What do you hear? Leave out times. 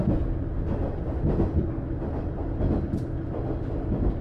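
Cabin running noise of a KiHa 110 series diesel railcar (KiHa 110-135) under way: the steady drone of its DMF14HZA diesel engine.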